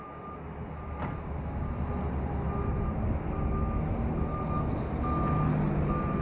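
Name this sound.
backup alarm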